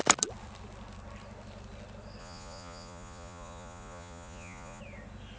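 A steady low electrical hum, with a couple of sharp clicks just before it starts and faint high chirps above it.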